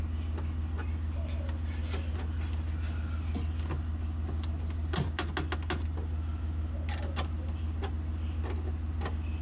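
Clicks and knocks from a repaired steel saddlebag mounting bracket being test-fitted onto a motorcycle, with a quick run of sharp clicks about four and a half seconds in and a few single clicks later, over a steady low hum.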